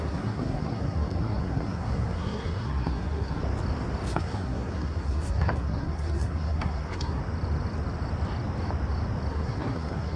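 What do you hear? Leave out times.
Night street ambience.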